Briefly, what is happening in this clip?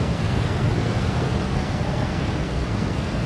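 Busy road traffic around a city roundabout: a steady rumble of car, truck and motorcycle engines and tyres. A few short high-pitched sounds come through it now and then.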